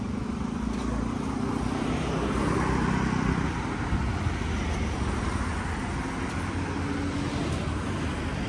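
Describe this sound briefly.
Street traffic.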